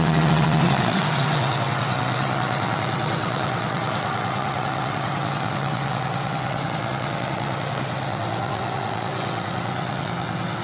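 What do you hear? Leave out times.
Detroit Diesel 6V92TA two-stroke V6 diesel of a 1989 Pierce Arrow fire truck running.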